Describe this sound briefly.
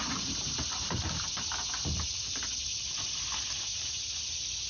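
Kayak hull knocked, bumped and scraped as it is tipped onto its side and handled, giving a few dull thumps at uneven intervals, over a steady high hiss.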